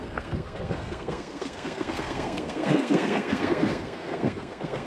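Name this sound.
splashing water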